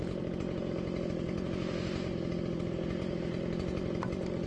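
ATV engine idling steadily, with no revving. A short sharp click comes about four seconds in.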